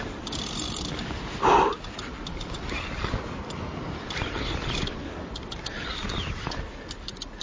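Daiwa Saltiga 8000 spinning reel being cranked, ticking mechanically as it winds in line against a hooked false albacore, over wind and sea noise. A short, loud burst about one and a half seconds in.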